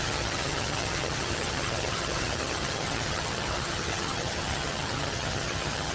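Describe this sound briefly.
Steady, even rush of falling water from a waterfall, Shiraito Falls, with no change in level throughout.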